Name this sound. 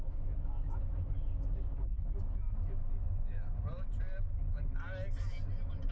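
car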